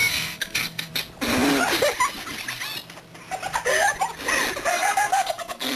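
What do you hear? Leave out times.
A woman laughing hard in high, squeaky fits, with gasps and short breaks between them.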